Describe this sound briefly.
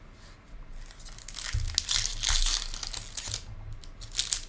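A foil trading-card pack being torn open and crinkled by hand, in crackling bursts.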